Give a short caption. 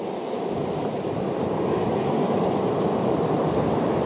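Steady rush of surf breaking on a sandy beach, mixed with wind on the microphone, growing gradually louder.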